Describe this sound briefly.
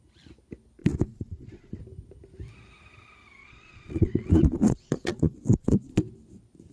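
Electric motor and gearbox of a Kyosho Blizzard RC snowcat whining in short bursts that waver in pitch as it is driven.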